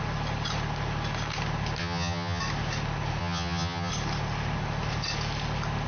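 Scattered light metal clicks and clinks as mini greenhouse frame tubes and wire shelves are handled and fitted together.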